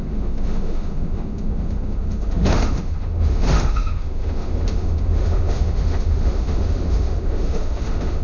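City bus driving, heard inside the driver's cab: a steady low engine and tyre rumble with a couple of sharp knocks about two and a half and three and a half seconds in. In the second half the tyres rattle over a road of concrete slabs where the asphalt ends.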